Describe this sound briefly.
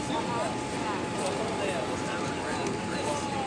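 Steady cabin roar of a Boeing 787-8 Dreamliner on final approach, engine and airflow noise heard from a window seat over the wing, with a thin steady whine running through it.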